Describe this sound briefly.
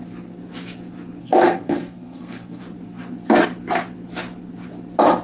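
A spoon stirring a dry cornmeal mixture in a large metal bowl, knocking and scraping against the bowl.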